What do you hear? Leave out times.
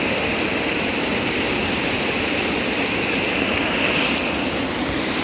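Water pouring from a row of holes in a plastic pipe into a concrete trout tank.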